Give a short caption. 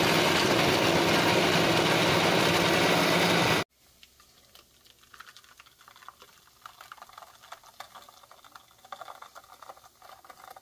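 Cooked fish broth poured from a pot into a glass blender jar, splashing and gurgling. After a cut.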